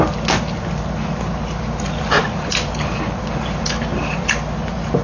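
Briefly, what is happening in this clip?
Eating with bare hands: scattered small clicks and taps as fingers pick through rice, hot dog and fish on plates and in a glass bowl, over a steady low hum.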